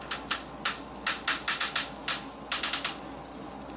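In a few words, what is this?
clicks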